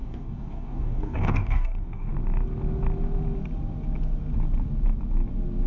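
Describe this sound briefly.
Ford Focus ST engine heard from inside the cabin at lapping pace, with a steady low rumble. Its note climbs with the revs and drops back sharply a few times as it changes gear, each drop marked by a short sharp knock.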